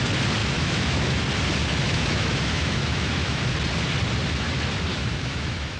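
A loud, steady rushing noise, with no separate blasts, voices or tones in it.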